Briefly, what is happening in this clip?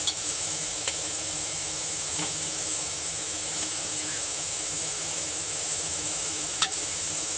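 Sliced onion sizzling in hot oil in an aluminium pressure cooker as it fries to brown, with a spatula stirring and now and then clicking and scraping against the pot.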